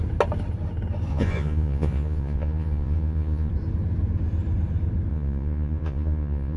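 Steady low rumble of a train running, heard inside the passenger carriage, with a few light clicks.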